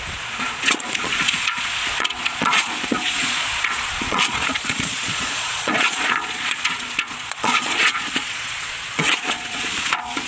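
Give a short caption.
Goat meat and herbs sizzling in a large metal wok while a metal spatula stirs them, scraping and clanking against the pan again and again.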